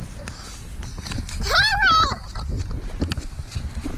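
Wind rumble and knocking from a handheld camera as the person filming moves quickly across grass, with one high, wavering call about two seconds in.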